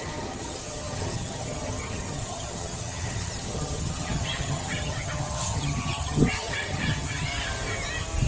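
Birds calling, with a busy run of short, quick chirps from about halfway in. A single low thump comes about two-thirds of the way through.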